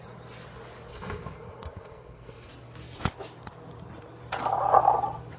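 Light handling knocks in a quiet kitchen over a steady low hum, with a sharp click about two and a half seconds in and a short burst of rustling noise near the end.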